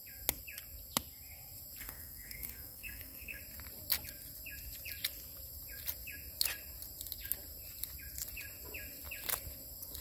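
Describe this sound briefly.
Forest ambience: a steady high-pitched insect buzz with birds chirping, over scattered sharp clicks and crackles from food being handled and eaten.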